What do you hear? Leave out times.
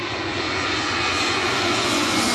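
Wizz Air Airbus A320-family jet airliner on landing approach, passing low overhead.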